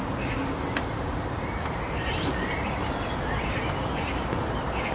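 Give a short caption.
Woodland birds calling: scattered short high chirps and whistles over a steady background hiss.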